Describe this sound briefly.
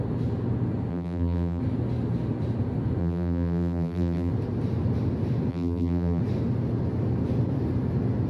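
Steady low hum and rumble of LRT Line 1 light-rail trains running across a river bridge at a distance.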